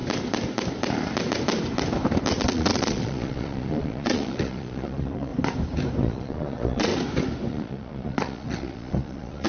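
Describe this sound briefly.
Fireworks display.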